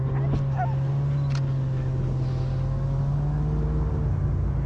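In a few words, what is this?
snowmobile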